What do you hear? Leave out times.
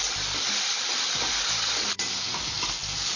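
Diced potatoes frying in hot oil in a kadai, a steady loud sizzle.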